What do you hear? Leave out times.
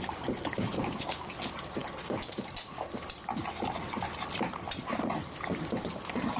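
Dogs eating from plastic bowls: irregular chewing, licking and smacking, with the bowls knocking and clicking as noses push into them.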